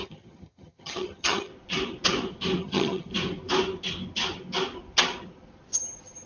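Rhythmic ticking, about three evenly spaced ticks a second, that stops a little after four and a half seconds in.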